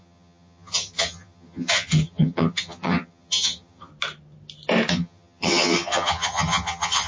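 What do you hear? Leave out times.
Hand tools working screws out of a demolition hammer's metal handle and housing: a hex key and a screwdriver turning, with clicks, metal scraping and parts being handled, in several bursts of rapid clicking separated by quiet pauses, over a faint steady low hum.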